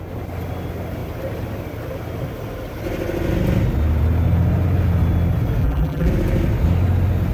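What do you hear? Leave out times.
Detroit Diesel Series 60 12.7 L inline-six in a Western Star dump truck pulling on the road, heard from inside the cab.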